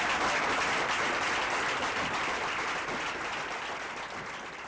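Audience applauding, a dense round of hand clapping that is loudest at the start and gradually dies away.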